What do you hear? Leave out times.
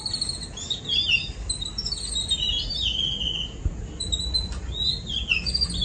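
A group of babblers chattering, with many short, harsh calls overlapping one another without a break, as adults gather to feed chicks.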